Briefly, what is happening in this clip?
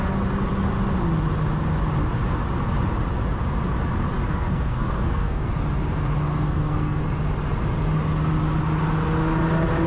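Supercharged Audi S4's V6 accelerating through the gears.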